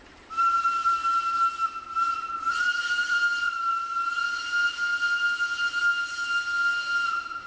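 Locomotive air horn sounding one long blast on a single high note, starting about half a second in, rising slightly in pitch a couple of seconds later, and stopping shortly before the end.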